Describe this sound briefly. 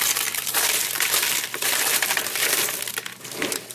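Thin, dry curls and shavings of bar soap being crushed and crumbled by hand, a dense crisp crackling and crunching.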